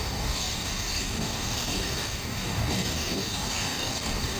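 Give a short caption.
Passenger train running at speed, heard from an open coach door: wheels clattering over rail joints amid a steady rush of wind and rumble.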